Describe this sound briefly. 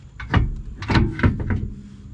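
Irregular clunks, knocks and scraping of metal parts being handled as a replacement steering rack and its bolts are worked into place under a car.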